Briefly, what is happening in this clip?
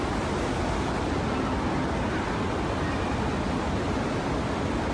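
Steady rush of water pumped over an indoor standing-wave surf simulator, with faint voices in the background.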